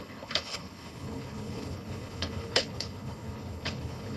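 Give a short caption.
Scattered small clicks and taps of hands handling a rubber timing belt and plastic pulleys on a plywood printer frame.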